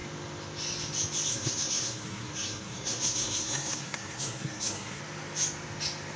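Quick clusters of short, scratchy rubbing sounds over a steady low hum.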